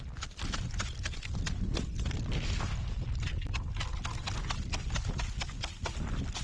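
Wind buffeting the microphone in a steady low rumble, with many irregular sharp crunches and cracks of ice throughout.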